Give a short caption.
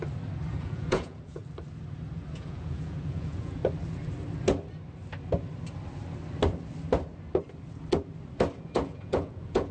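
A cleaver chops cooked meat on a thick wooden chopping block with sharp thuds.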